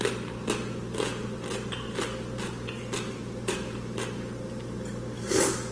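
A person chewing crunchy pickled beets with the mouth close to the microphone: short crisp crunches about twice a second, with a longer, louder crunch near the end.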